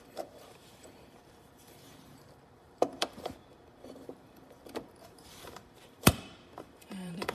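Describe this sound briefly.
Handling noise from a heavy power cord and its plug: scattered clicks and knocks, with one sharp click.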